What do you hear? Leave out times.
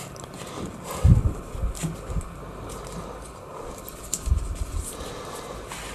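Hard plastic parts of a Masters of the Universe Origins Skeletor action figure being handled as its clip-on armour is pressed back onto the torso: scattered small clicks and rubbing.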